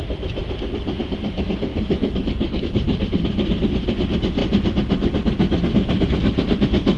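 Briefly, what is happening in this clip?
Steam-hauled train passing close by, its wheels clattering rapidly over the rail joints.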